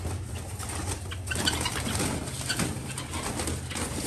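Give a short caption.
Caged birds flapping their wings and scrabbling against the wire of their cage while a hand reaches in to catch them, the cage rattling with irregular clatters. A steady low hum runs underneath.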